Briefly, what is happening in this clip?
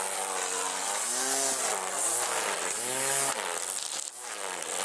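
Corded electric string trimmer cutting grass.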